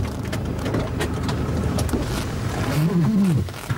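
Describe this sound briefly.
Car cabin sounds as a door is opened and a passenger climbs out: the car's low steady hum with clicks and knocks from the door and seat.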